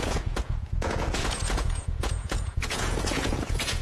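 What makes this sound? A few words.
gunfire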